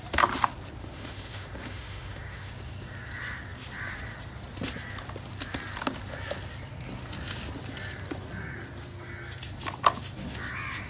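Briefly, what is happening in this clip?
Wet soil and mud squelching as it is trodden by a bare foot and worked by hand in a plastic tub.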